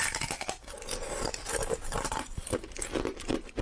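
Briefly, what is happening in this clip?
Hard clear ice being bitten and chewed, close to the microphone: a rapid, continuous run of sharp cracking crunches.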